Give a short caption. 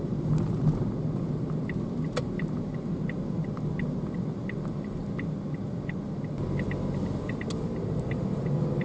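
Steady low rumble of road and engine noise inside a moving car's cabin.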